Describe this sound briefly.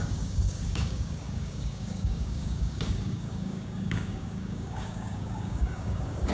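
A basketball bouncing on an outdoor concrete court.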